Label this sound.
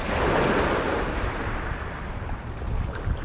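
sea waves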